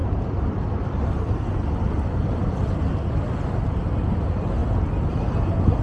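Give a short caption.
Sightseeing boat's engine running with a steady low drone.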